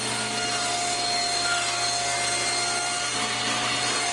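Table saw running steadily with a held whine as it rips a poplar board lengthwise.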